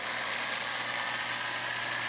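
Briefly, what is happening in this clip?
Case IH combine harvester running under load while cutting soybeans: a steady machine drone.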